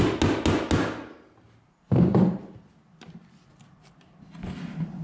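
Hammer tapping a small nail, held in needle-nose pliers, into a painted wooden frame: quick light taps, about four a second, that stop about a second in. A single thunk about two seconds in, then a few faint clicks.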